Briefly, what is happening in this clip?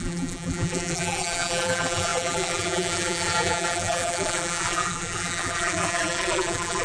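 Band saw running with a steady motor hum, its blade cutting through animal horn in three passes.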